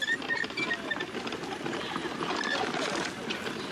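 Garden wagon loaded with pumpkins being pulled over rough grass and dirt, its wheels and tub rattling and clattering unevenly, loudest about three seconds in.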